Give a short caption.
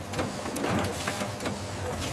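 Automated packaging machinery running.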